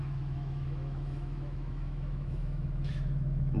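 Supercharged 3800 V6 of a Chevrolet Monte Carlo SS idling steadily, a low even hum.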